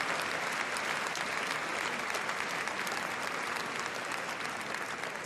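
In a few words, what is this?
applause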